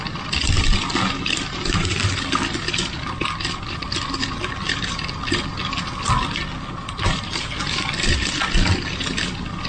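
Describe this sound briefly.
Outdoor street ambience.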